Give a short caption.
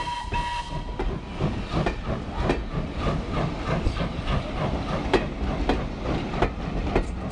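LSWR M7 0-4-4 tank steam locomotive pulling away.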